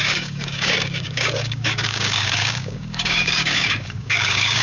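Hand ice auger boring through thick ice: its steel cutting blades scrape and crunch ice chips in turn after turn, with a few short breaks between strokes.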